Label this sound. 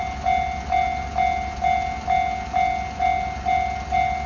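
crossing bell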